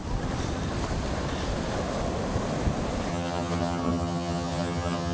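Ocean surf breaking and washing up a sandy beach, a steady rushing noise mixed with wind buffeting the microphone, with a brief low buffet on the microphone right at the start.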